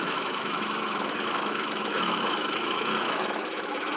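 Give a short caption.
Sachs Komet 50cc moped's single-cylinder two-stroke engine running under way.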